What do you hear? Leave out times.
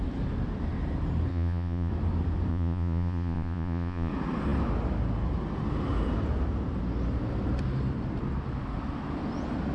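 Road traffic passing close by, heard from a moving bicycle, over a steady low rumble of wind on the microphone.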